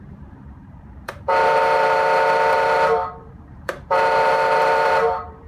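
Horn sound from the JDM-98 RC bulldozer's built-in sound system, played through its speaker: two steady horn blasts of about a second and a half each, each preceded by a short click.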